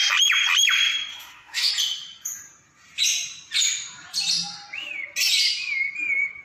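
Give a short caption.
Caged Javan myna chattering: a run of harsh squawks.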